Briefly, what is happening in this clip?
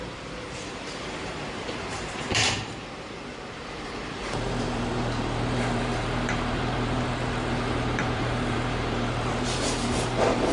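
A metal baking tray slid onto a convection oven's rack.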